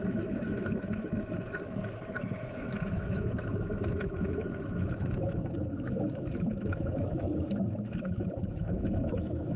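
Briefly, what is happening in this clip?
Underwater ambience: a continuous muffled rumble and gurgle of moving water, picked up underwater.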